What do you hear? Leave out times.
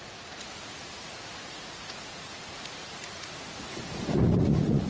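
Steady rain hissing, with faint low rumbles of distant thunder.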